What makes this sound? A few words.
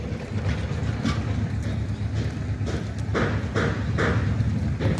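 vehicle engine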